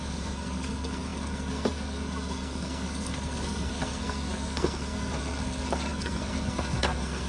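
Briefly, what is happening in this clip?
Heavy diesel earthmoving machine running steadily, with repeated clanks and knocks as it works dirt.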